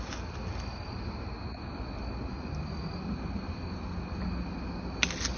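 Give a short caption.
Crickets chirring steadily and faintly.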